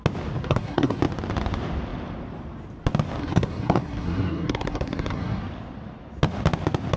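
Fireworks display: three volleys of aerial shells go off, a little after the start, about three seconds in and near the end. Each volley opens with a sharp bang, runs into a quick string of pops and crackle, then fades into a low rumble.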